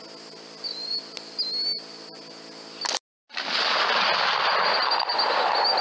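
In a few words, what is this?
rifle shot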